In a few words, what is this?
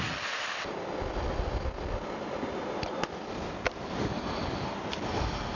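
welding arc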